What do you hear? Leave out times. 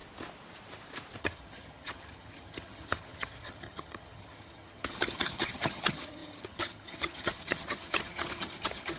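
A steel knife blade scraping thin curls from a dry stick in light, scattered strokes.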